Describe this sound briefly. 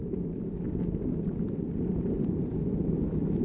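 Wind buffeting a mountain biker's camera microphone while riding, a steady low rumble with the bike's rattle over the trail underneath.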